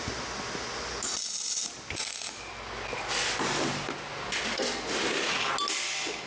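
Loose steel parts clinking and clanking against each other in irregular bursts, with rustling between them: hardened cutting teeth handled against a steel reamer body.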